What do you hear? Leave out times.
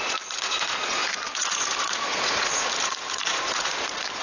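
Soil blocker worked into a tub of wet potting mix.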